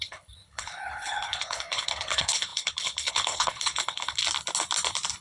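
Rapid, dense crackling and clicking of a small plastic packet being handled and crumpled in the fingers, for about four seconds. Over the first half of it a rooster crows in the background, one long rising-then-falling call.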